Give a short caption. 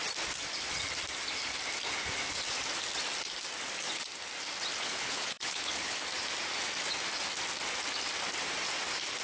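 Steady rain falling, with many separate drops heard ticking through the even hiss of the downpour.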